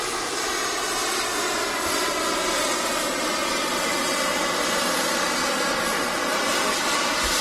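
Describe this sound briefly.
Large turbine-powered RC model of an SA 315B Lama helicopter in flight: a steady high turbine whine over the rotor and exhaust noise.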